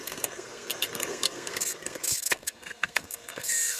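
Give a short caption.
Plastic clatter and knocks as a chainsaw's recoil starter cover is handled and fitted onto the saw.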